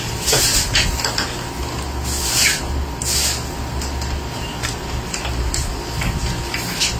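Someone rummaging in a kitchen: scattered small clicks and knocks and a few short rustles, over a steady low rumble.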